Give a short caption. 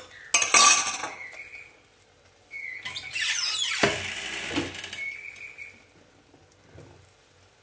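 Metal spoon stirring and clinking in an aluminium pressure-cooker pan of dal and vegetables in water, with scattered knocks against the pan.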